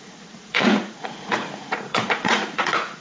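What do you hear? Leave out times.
Clear plastic latched case being unlatched and its lid opened by hand: a run of sharp plastic clicks and snaps.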